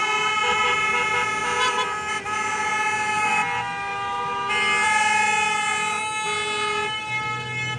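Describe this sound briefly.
Many car horns honking together in long, overlapping blasts as a convoy of cars drives past, with the cars' engines and tyres underneath.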